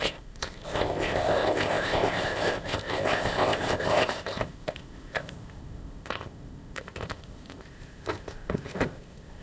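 A Derwent Lightfast black coloured pencil being sharpened: a dense scraping grind for about four seconds, then a few separate clicks and taps.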